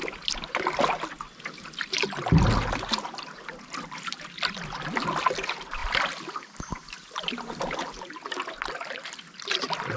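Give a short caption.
Light water splashing, dripping and trickling around a canoe as it moves on a calm lake, with a few low thuds.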